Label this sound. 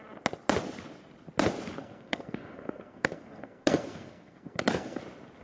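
fireworks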